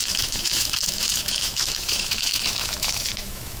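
Small clear plastic zip bags of diamond-painting drills crinkling as they are handled, a rapid run of crackles that dies down near the end.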